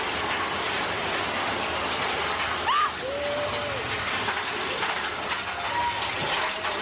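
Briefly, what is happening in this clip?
Big Thunder Mountain Railroad mine-train roller coaster running along its track, heard from a seat on the train as a loud, steady rattling rush.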